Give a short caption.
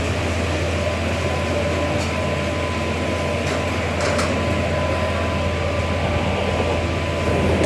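Steady low mechanical hum of kitchen machinery with a thin steady whine above it, and a few faint clicks as a spatula works around the edge of a clay baking dish.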